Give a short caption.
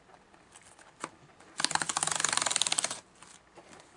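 Foil hockey card pack being torn open.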